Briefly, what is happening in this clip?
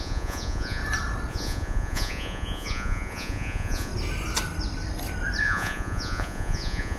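Birds calling with short, repeated chirps.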